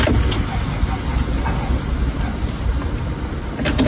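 A sharp click a fraction of a second in, then a faint low hum and a few softer clicks near the end, as the 2018 Silverado 3500's ignition is switched from run to off.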